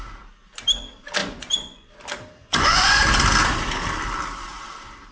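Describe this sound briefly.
670cc Predator V-twin engine being cranked on its electric starter in three tries, each opening with a rising whine, with a few short clicks between the first two. This is a first start with the fuel pump still priming the carburettor, so it takes a while to catch. The third try runs on steadily.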